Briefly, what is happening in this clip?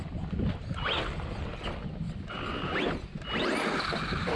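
RC truck's motor whining, rising and falling in pitch as it accelerates and slows across loose dirt, with its tyres scrabbling through the dirt.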